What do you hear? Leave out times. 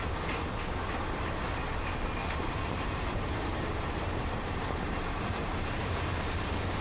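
Freight train of loaded flatcars rolling steadily past: a continuous rumble of steel wheels on rail.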